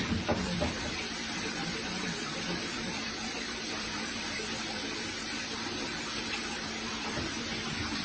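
Water running steadily in a large aquarium, an even hiss with a faint steady hum underneath.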